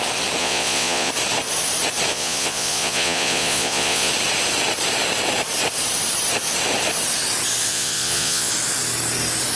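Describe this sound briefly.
Air carbon arc gouging: a loud, steady blast of compressed air through the carbon-rod torch, with the arc crackling, as it blows molten weld metal and slag out of an old weld seam in steel plate.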